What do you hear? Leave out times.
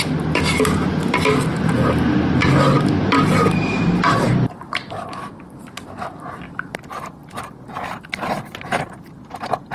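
A spoon scraping and pressing thick puréed sauce through a fine stainless-steel mesh sieve: soft, irregular scrapes and light taps of metal on metal.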